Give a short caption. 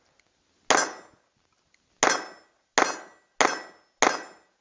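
CZ Shadow 2 9mm pistol fired single action, nine shots.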